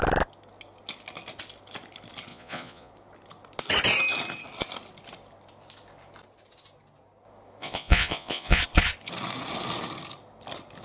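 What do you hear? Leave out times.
Clicks and plastic clatter of a toy train set being handled, with short bursts of noise.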